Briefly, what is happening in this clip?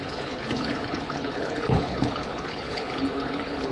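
Thick blended watermelon juice pouring and splashing into a mesh strainer set over a plastic jug, a steady liquid trickle.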